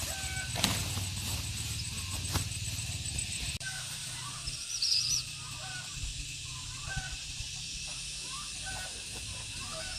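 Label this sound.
animal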